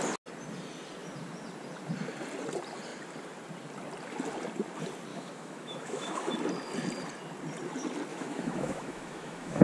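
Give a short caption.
Steady rush of flowing river water with faint scattered ticks.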